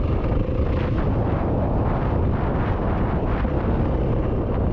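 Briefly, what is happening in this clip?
Yamaha WR250F dirt bike's single-cylinder four-stroke engine running steadily while riding, buried in heavy wind rumble on the microphone.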